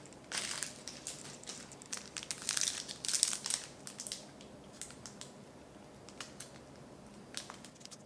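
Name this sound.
card wrapper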